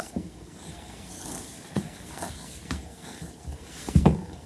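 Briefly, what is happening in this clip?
Maine Coon kitten purring as it is stroked by hand.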